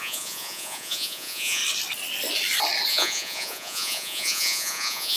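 A spatula stirring potato and cauliflower in a kadhai over a wood fire: scraping and light sizzling, with two sharp clicks about two and a half seconds in.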